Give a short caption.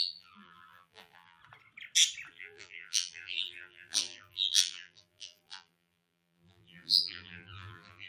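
Caged small parrots, a cockatiel and a budgie, chirping and squawking in many short high calls.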